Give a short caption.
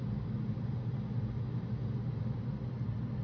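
Steady low rumble of heavy construction machinery running, even in level throughout.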